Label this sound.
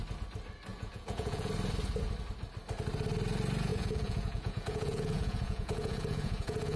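motorcycle exhaust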